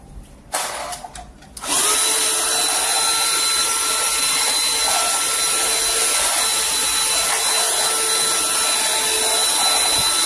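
FunHom cordless stick vacuum cleaner running, its motor giving a steady high whine with a hiss of rushing air. After a brief burst about half a second in, it runs continuously from about one and a half seconds in.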